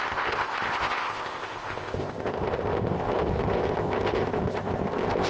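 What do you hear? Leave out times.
Running noise of a passenger train heard at its open coach door: wheels on rails with wind at the doorway.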